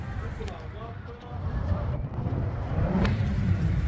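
Road traffic on a busy street: cars passing, a steady low rumble that gets louder about two seconds in.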